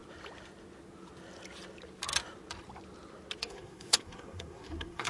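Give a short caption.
Handling noise on a fishing boat as a landing net is brought out.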